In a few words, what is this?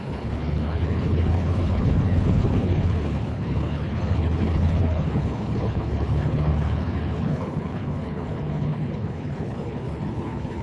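bus engine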